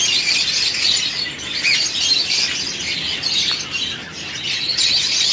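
Many caged parrots chirping and chattering together in a dense, continuous chorus.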